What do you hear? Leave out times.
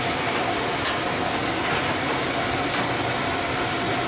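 Bryant gas furnace running: the burners firing with a steady rushing hiss alongside the freshly replaced exhaust inducer fan motor.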